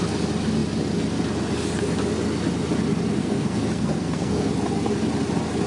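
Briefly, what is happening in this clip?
Miniature railway train running steadily along the track, heard from an open passenger car: a continuous low rumble with a few light clicks scattered through it.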